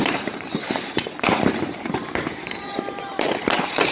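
Neighbourhood fireworks going off: about ten sharp cracks and bangs at irregular intervals, some close and loud, others fainter.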